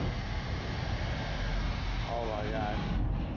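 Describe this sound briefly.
Steady rushing noise with a low rumble on a harness-mounted action camera at a zipline launch. In the later part of the stretch the zipline trolley sets off and runs along its steel cable, with wind over the camera.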